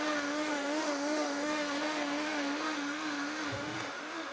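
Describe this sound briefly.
Vitamix Ascent-series high-speed blender running at top speed, liquefying a whole-food green juice of celery, spinach, pineapple and ice. A steady motor whine whose pitch wavers slightly as the thick mixture churns.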